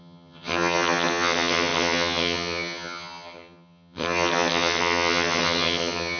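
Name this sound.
blender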